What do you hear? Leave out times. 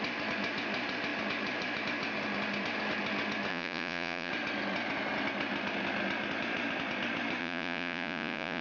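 Husqvarna 372 XPW chainsaw's two-stroke engine running steadily at an even speed throughout.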